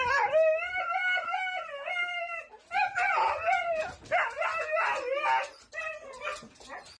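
A husky howling and yowling: one long call that wavers up and down, then a run of shorter, choppier calls that break off just before the end.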